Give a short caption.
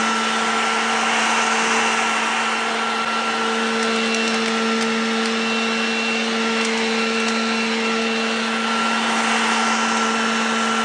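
Garden Gear 1800 W electric push lawn vacuum running steadily, a motor whine over the rush of air as it sucks up leaves.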